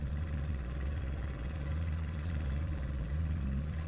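Engine aboard a fishing boat running steadily, a low, even hum with a wash of sea noise over it.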